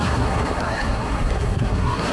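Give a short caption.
Wind buffeting the microphone in irregular low gusts over the steady wash of small waves on a lake shore.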